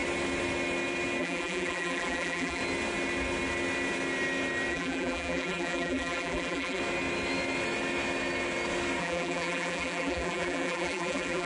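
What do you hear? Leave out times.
A 9-inch dustless drywall sander with a 60-grit disc running against a boat's painted hull bottom, together with the shop vacuum drawing dust through its hose: a steady motor whine.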